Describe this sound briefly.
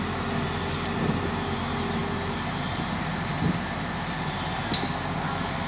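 XCMG QY100K truck crane's diesel engine running steadily while the crane holds a lifted steel roof frame.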